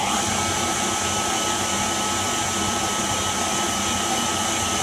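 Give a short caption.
KitchenAid tilt-head stand mixer running, its flat beater turning in a steel bowl of batter, with a steady motor whine.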